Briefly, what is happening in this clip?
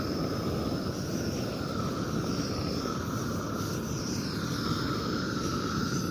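Propane torch burning steadily with a loud, even hiss of flame, held over an asphalt crack to melt tar-rope crack filler into it.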